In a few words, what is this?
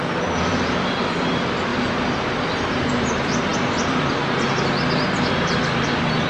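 traffic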